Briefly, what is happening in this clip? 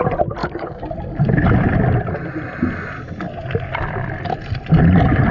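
Scuba diver breathing underwater through a regulator.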